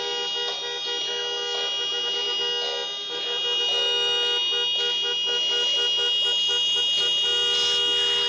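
Several car horns blaring at once in a traffic jam: long, held blasts at different pitches overlapping, with a couple of brief breaks.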